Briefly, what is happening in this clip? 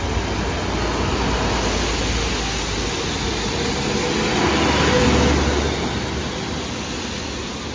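Steady wash of rain and wet-road traffic noise.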